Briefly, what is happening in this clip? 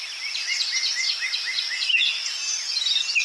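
Small birds chirping.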